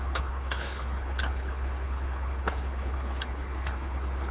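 A metal slotted spoon clinking and scraping against an aluminium pot as cooked rice is scooped out: several light, separate clinks. Under them runs the steady low hum of the fishing boat's engine.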